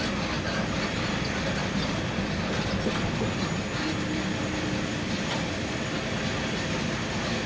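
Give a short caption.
Steady engine and road rumble with rattling inside a moving shuttle bus's cabin.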